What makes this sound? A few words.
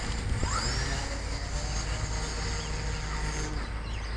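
model plane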